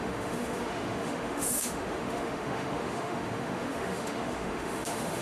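Steady electric fan noise, with a short rip of paper being peeled off a cardboard eyeshadow palette about one and a half seconds in and a couple of faint ticks later.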